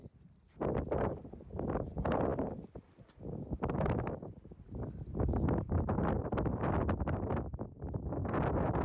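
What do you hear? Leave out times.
Wind buffeting the microphone in irregular gusts.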